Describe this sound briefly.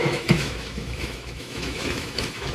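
Umbrella being handled and opened: fabric rustling and light knocks and clicks from its metal frame.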